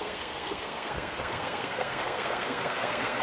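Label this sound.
stream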